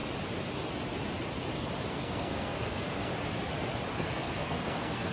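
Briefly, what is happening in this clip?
Waterfall pouring over rocks: a steady, even rush of falling water.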